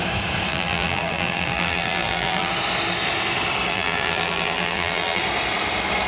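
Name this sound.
RC truck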